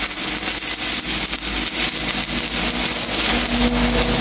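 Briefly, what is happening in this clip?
Manual stick (arc) welding of a cap pass on a steel test plate: the arc crackles and hisses steadily, with a low hum underneath.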